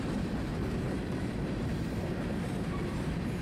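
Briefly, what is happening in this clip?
Loaded grain train's covered hopper cars rolling past close by: a steady, unbroken rumble of steel wheels on rail with clickety-clack over the rail joints.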